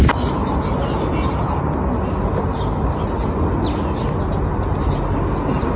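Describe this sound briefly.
Steady low outdoor background rumble, like distant city traffic, with a few faint short bird chirps now and then.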